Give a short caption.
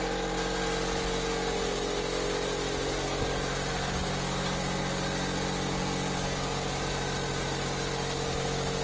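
Small air compressor running steadily, with the hiss of air through a gravity-feed spray gun spraying wall paint.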